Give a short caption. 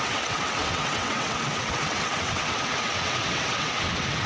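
Heavy rain pouring down steadily.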